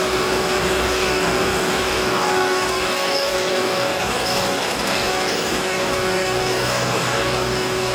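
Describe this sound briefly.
ASV RT-120 compact track loader's diesel engine running steadily.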